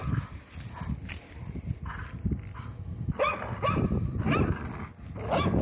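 Dogs growling low and rough as they tug, with several short whines in the second half.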